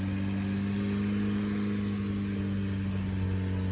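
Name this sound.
boat engine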